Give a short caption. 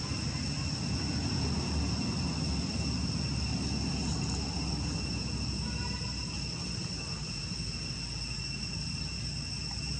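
Forest ambience: a steady high-pitched insect drone with a low rumble underneath.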